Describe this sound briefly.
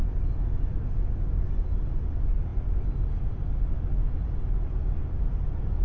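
Harbor ambience: a steady low rumble with no distinct events.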